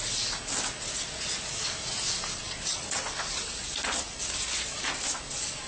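Sheets of drawing paper rustling and sliding as they are handled and shuffled, heard as irregular soft ticks and rustles over a steady low hiss.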